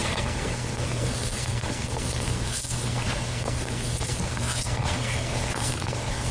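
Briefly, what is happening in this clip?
Fingers pressing and crumbling fine white powder, giving scattered soft crunches and small taps.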